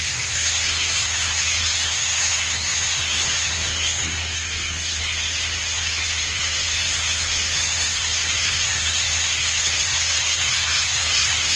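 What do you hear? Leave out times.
A huge flock of European starlings passing overhead, thousands of calls blending into a steady, dense hiss.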